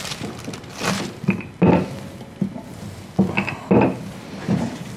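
Wooden rolling pin being worked over a felt pad to press a foil print, with rubbing sounds and several sharp knocks, the loudest about two and four seconds in.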